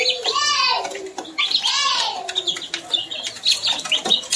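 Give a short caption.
Four-week-old kampung chicken chicks peeping and chirping.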